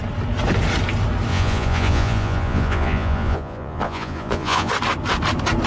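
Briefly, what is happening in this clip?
Hands rummaging and rubbing around in a truck cab over a steady low rumble.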